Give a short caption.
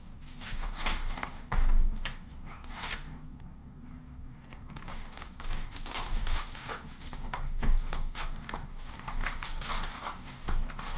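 Hockey card packs and boxes being handled and opened: crinkling and tearing of the wrappers, with a few sharp knocks as cards and boxes are set down.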